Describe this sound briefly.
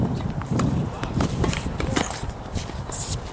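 Tennis balls being struck and bounced on outdoor hard courts: scattered sharp pops and taps, some close and some more distant.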